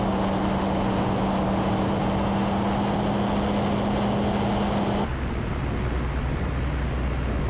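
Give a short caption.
Kolb Firefly ultralight's engine and propeller running steadily at high power.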